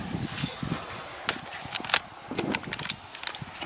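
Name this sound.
horse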